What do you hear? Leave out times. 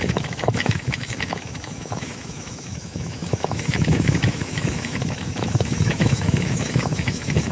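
Electric mountain bike riding fast down a dirt singletrack: tyres rolling over the trail and the bike rattling and clattering over bumps.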